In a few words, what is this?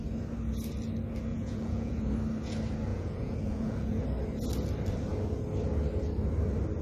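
book pages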